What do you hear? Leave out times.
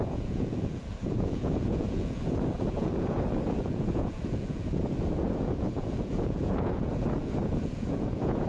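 Strong wind buffeting the microphone in a heavy low rumble, over surf from a rough sea breaking on a sandy beach.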